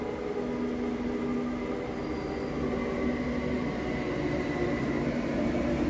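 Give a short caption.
Slovenian Railways class 610 Stadler FLIRT electric multiple unit pulling in, its traction motors whining in several tones that fall slowly in pitch as it slows.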